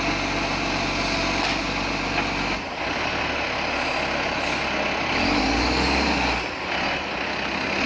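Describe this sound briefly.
Garbage truck's diesel engine running steadily close by.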